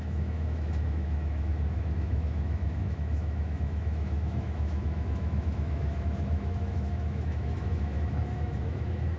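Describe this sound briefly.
Scania K320 bus's five-cylinder diesel engine running steadily, heard inside the passenger cabin as a loud low drone.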